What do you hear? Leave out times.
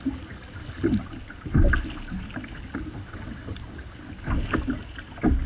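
Paddling a Wilderness Systems Ride 135 sit-on-top fishing kayak: double-bladed paddle strokes splashing and dripping, with water moving along the hull.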